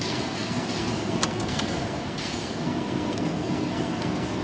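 Steady mechanical hum and background noise, with a few light metallic clicks, two of them close together about one and a half seconds in, as a hinged metal flap on a vending machine is handled.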